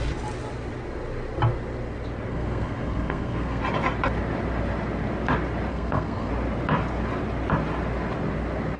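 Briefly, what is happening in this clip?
Beaten egg sizzling steadily in an oiled square rolled-omelette pan.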